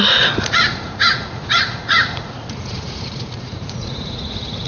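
A crow cawing: a quick run of about five caws in the first two seconds, the first the loudest.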